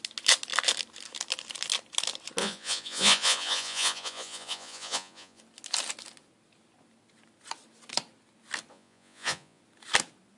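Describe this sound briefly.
Foil wrapper of a Yu-Gi-Oh! booster pack crinkling and tearing as it is ripped open.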